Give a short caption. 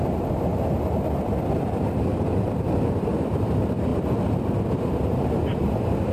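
Steady airflow and engine noise inside a KC-135 tanker's boom operator station in flight, a deep, even rush with no change in level.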